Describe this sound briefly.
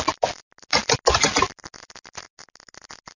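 Typing on a computer keyboard: faint separate keystroke clicks in short bursts.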